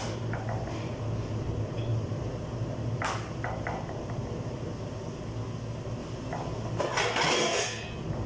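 Pots and dishes being handled: a few light clinks and knocks, then a louder clatter a little over six and a half seconds in, over a steady low hum.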